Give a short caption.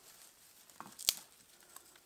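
Dry twigs and brush being snapped and laid into a stone fire ring as kindling, with scattered rustling and a few sharp snaps.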